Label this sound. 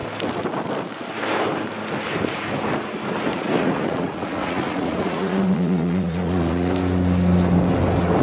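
turboprop aircraft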